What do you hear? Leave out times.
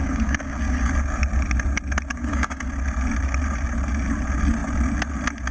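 Wind rumbling on the microphone of a bike-mounted camera while a mountain bike rides a bumpy dirt trail, with frequent knocks and rattles from the bike going over the rough ground.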